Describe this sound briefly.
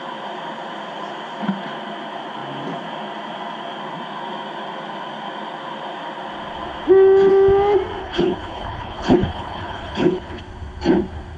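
Gauge 0 model steam locomotive starting away.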